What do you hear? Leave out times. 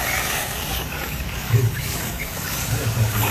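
Radio-controlled off-road trucks racing around a dirt track, heard as a steady noisy wash of motors and running gear.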